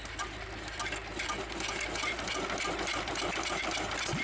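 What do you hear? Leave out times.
Water poured into the priming inlet of an old Kirloskar diesel water pump, splashing and gurgling as the pump is primed before starting.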